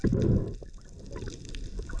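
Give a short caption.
Muffled water rushing and gurgling against an underwater camera as the diver swims, with several louder gushes along the way.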